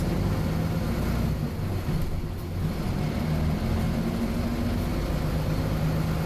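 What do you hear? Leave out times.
Mitsubishi Fuso city bus's engine running as the bus drives through town, heard from inside the passenger cabin. The engine note rises and falls several times as the bus pulls through traffic.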